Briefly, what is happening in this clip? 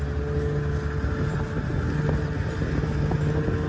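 Snowmobile engine running steadily at cruising speed while towing two sleds.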